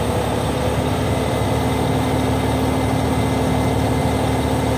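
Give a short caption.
Liebherr LTM 1120-4.1 mobile crane's engine and hydraulics running steadily while the counterweight is lifted up to the superstructure.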